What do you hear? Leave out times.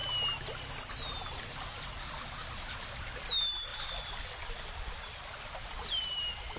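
Night-time nature ambience: insects, crickets by the sound, chirping in a rapid, even high-pitched pulse.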